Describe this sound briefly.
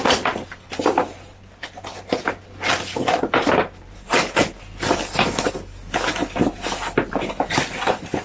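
Paper gift wrapping and packaging rustling and crinkling in short irregular bursts as a gift is unwrapped by hand.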